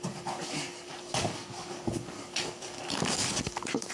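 Handling noise on a phone microphone: a few scattered knocks and steps, then from about three seconds in a loud cluster of rubbing and knocking as a hand grabs the phone. A faint steady hum lies underneath.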